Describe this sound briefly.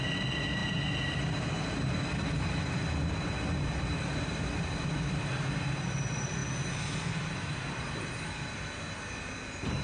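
Bombardier Toronto Rocket subway train pulling into the station.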